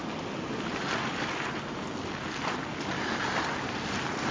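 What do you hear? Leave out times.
Boiling water in a geyser vent's hot pool churning and hissing as it throws off steam.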